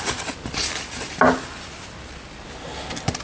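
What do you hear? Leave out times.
Unboxing handling noise: a small cardboard box being opened and handled, and plastic wrapping crinkling and tearing as it is pulled off. Several sharp knocks come later as the box and parts are set down on a wooden table.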